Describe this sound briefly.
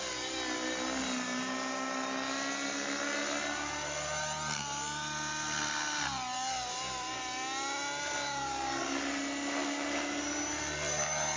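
Align T-Rex 700 nitro RC helicopter's two-stroke glow engine and rotor running hard in flight, the engine note rising and falling again and again as the helicopter manoeuvres.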